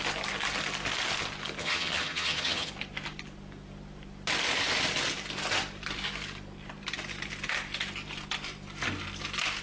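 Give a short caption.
Kitchen food-prep sounds.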